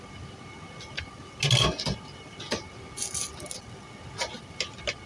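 Light clicks and taps from handling a small circuit board and tools on a workbench, with one louder knock about one and a half seconds in, over a faint steady electrical hum.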